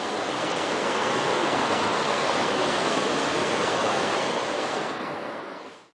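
Steady rush of water, a thawing snowmelt waterfall or coastal surf, that fades out near the end.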